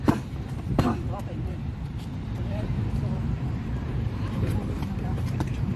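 Two sharp smacks of strikes landing on padded focus mitts, the second coming under a second after the first, over a steady low rumble of road traffic.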